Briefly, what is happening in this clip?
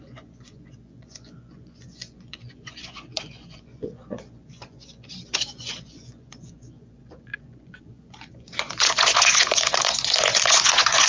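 Foil wrapper of a trading card pack torn open and crinkled.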